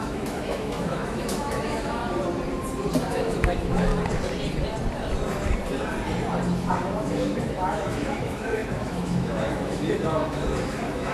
R. Dr. Almeida Lima - Mooca, São Paulo - SP, 03164-000, Brasil - REAL Starbucks audio
cafeteria starbucks anhembi morumbi mooca
São Paulo - SP, Brazil, April 2019